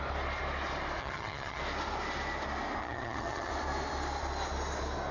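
Airbus A320's IAE V2500 turbofans on landing approach: a steady jet rush with a thin whine that slowly falls in pitch as the airliner passes overhead.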